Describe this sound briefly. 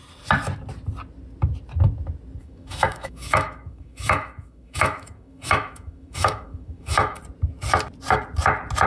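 Chef's knife slicing cucumber into thin strips on a wooden cutting board.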